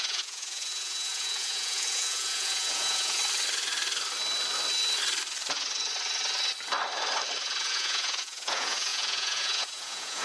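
Wind and rescue-helicopter noise rushing over a crew intercom microphone at the open cabin door. It is a steady hiss with a faint high whine, cutting sharply between louder and quieter stretches several times.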